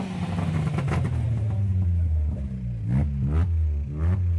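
Peugeot 206 RC's 2.0-litre four-cylinder running at idle, with three quick throttle blips in the second half, each rising in pitch and dropping straight back.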